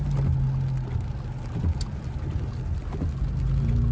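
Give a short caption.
Car engine and tyre noise on a wet road, heard from inside the cabin while driving.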